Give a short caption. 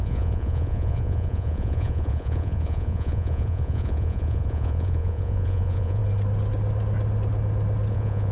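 Cessna 182's piston engine and propeller running at low taxi power, heard from inside the cockpit.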